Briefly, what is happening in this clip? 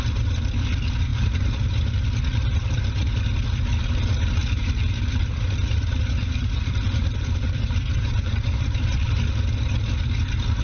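Motorboat under way, its engine giving a constant low rumble under the rush of the churning wake behind the stern; the engine is, in the owner's words, running like a top.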